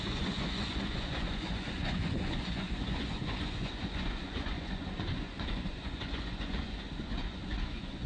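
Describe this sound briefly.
Steam-hauled passenger train passing close.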